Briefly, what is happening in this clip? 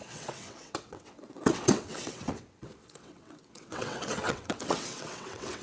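Toy packaging being handled and opened by hand: irregular clicks, knocks and rustling of cardboard and plastic.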